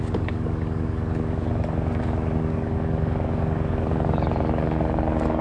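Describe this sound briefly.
AS 355 Ecureuil twin-engine helicopter flying in and passing close.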